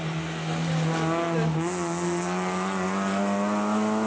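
Rally car engine running at high revs, one steady note with a step in pitch about two seconds in, where a brief hiss also comes in.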